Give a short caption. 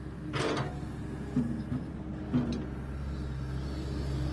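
Takeuchi TB285 rubber-tracked excavator at work: its diesel engine runs steadily under hydraulic load as the machine swings and travels.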